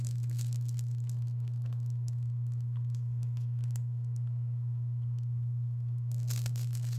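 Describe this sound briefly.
Thin plastic bag crinkling around a bread-like donut as it is bitten and chewed.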